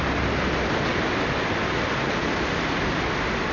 Shihlang Diving Area, Lüdao Township - Diving Area
On the coast, Sound of the waves
Zoom H2n MS +XY
Lüdao Township, Taitung County, Taiwan